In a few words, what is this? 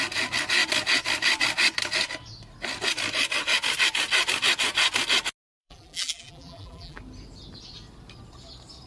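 hand saw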